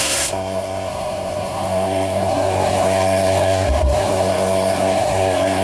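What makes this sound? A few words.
air blow gun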